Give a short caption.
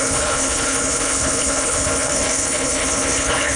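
Luminess airbrush makeup system spraying onto a face: the small compressor hums steadily while air hisses from the airbrush gun.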